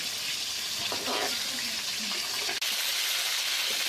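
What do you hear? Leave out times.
Turmeric-coated stingray pieces sizzling as they fry in hot oil in a kadai.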